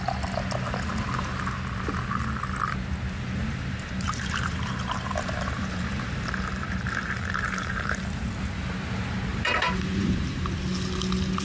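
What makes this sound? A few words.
pouring water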